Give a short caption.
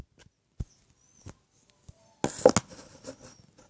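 Handling noise from a phone being picked up and moved: a few scattered clicks and knocks as fingers grip it.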